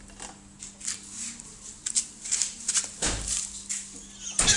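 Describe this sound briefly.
A cat licking and eating from a spoon right at the microphone: a run of small wet clicks and ticks.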